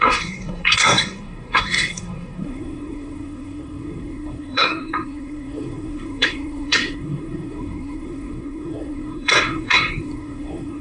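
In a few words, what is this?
plastic bag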